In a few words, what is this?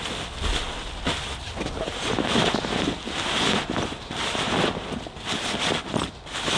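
jacket fabric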